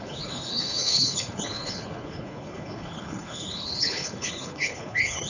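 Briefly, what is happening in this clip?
High-pitched squeaking animal chirps in short bouts.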